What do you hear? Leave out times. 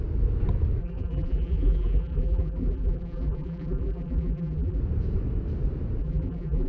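Steady low rumble of wind and open-air ambience on a GoPro microphone, muffled, with faint distant voices now and then.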